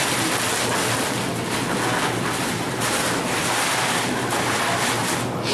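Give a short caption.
Thin plastic carrier bag rustling and crinkling as hands dig into it and pull food out, in uneven spells.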